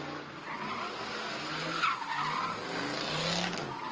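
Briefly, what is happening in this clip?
Car doing a burnout, its tires squealing continuously while the engine revs rise and fall in repeated waves.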